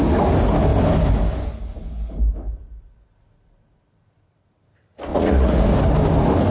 Elevator doors recorded close with a pair of AKG C391B's.